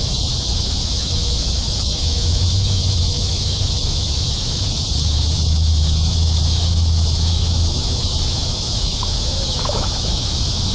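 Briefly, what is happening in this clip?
A steady, high-pitched drone of an insect chorus, with a low rumble that swells and fades underneath a few times.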